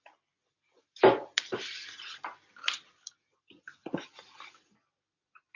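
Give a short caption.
A large hardcover picture book handled and a stiff page turned.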